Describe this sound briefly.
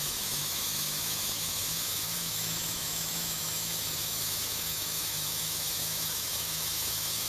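Nagasaki angle grinder running steadily while a thin metal rod, spun in an electric drill, is held against its disc.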